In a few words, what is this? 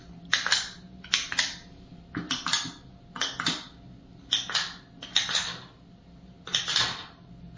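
light switch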